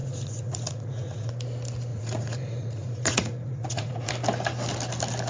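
Foil booster packs crinkling as they are handled, with scattered sharp clicks and taps, the loudest a little over three seconds in. A steady low hum runs underneath.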